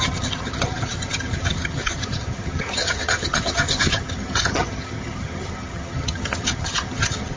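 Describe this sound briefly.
Plastic spoon stirring a slime mixture of glue, baking soda and contact-lens solution in a clear plastic cup: faint, irregular scraping and clicking of the spoon against the cup.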